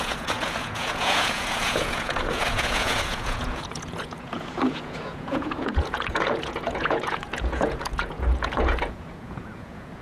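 Plastic bag crinkling and wet raw meat squelching as the pieces are tipped from the bag into a steel pan, followed by a run of small clicks and knocks. The handling stops about nine seconds in, leaving only faint steady background.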